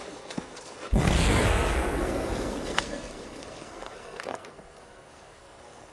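A single loud bang about a second in, followed by a rumble that fades over about three seconds, then a couple of sharp clicks.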